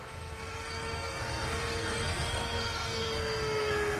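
RC model airplane's motor and propeller whining steadily as it flies nose-up, growing slowly louder, with the pitch sagging slightly near the end.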